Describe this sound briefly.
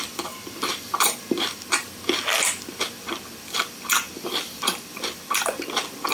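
A person chewing a mouthful of sweet snack food close to the microphone: quiet, irregular wet mouth clicks and small crunches, with a few louder smacks.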